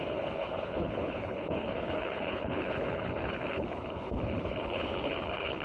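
Ground firework spraying sparks with a steady hiss, broken by sharp pops about one and a half, two and a half and four seconds in.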